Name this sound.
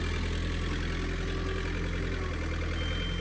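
tractor engine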